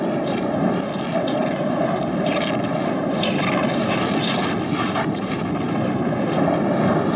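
Strong wind blowing across the snow, a steady rushing noise. Many short, high scraping sounds run over it, from sled runners and skis moving on the snow.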